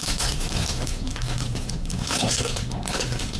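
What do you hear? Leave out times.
Foil hockey card pack wrappers crinkling and tearing as packs are ripped open, with cards shuffled and handled between hands; irregular bursts of crackling throughout.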